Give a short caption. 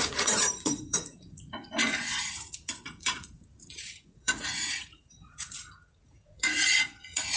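Utensils scraping and clinking on a dosa tawa in short, irregular strokes.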